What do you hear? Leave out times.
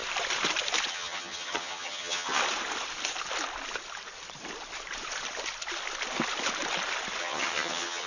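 A group of emperor penguins moving in and out of a water hole in sea ice: continual splashing and trickling water with many short, sharp splashes throughout.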